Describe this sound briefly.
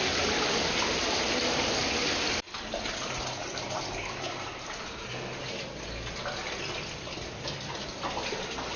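Water running from a tap, a steady rushing flow.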